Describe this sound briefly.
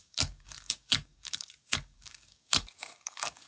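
Slime being pressed and squished by hand, making crinkly, crackling pops.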